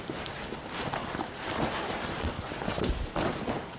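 Whole sheep/goat leather hides being handled and folded over a cardboard box: irregular soft rustling, flapping and light knocks, a little louder in the second half.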